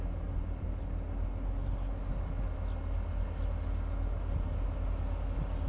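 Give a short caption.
Heavy diesel farm machinery running steadily, a constant engine hum with no breaks.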